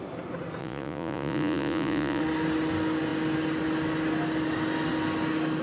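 A steady, even-pitched machine hum comes in about one and a half seconds in and cuts off suddenly near the end.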